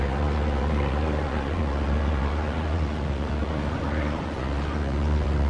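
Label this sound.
motor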